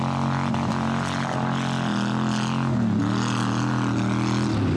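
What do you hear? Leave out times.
Big lifted mud truck engines running at high revs while the trucks churn through deep mud on oversized tractor tires.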